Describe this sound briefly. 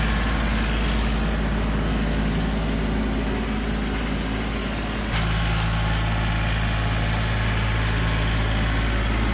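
John Deere compact tractor's diesel engine running steadily close by while its loader and pallet forks carry a load.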